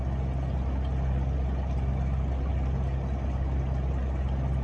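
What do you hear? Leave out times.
Gasoline pouring in a steady stream from a fuel tank's sending-unit opening and splashing into a drain bucket, over a steady low mechanical hum that pulses evenly.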